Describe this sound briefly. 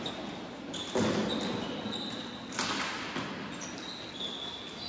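Floorball game sounds echoing in a large sports hall: sharp knocks of sticks, the plastic ball and the rink boards, with short high squeaks of indoor shoes on the court.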